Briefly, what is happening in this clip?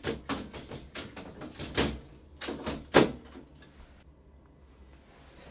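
Hard plastic clicks and knocks as packing pieces are pulled out of a laser printer's open drum bay.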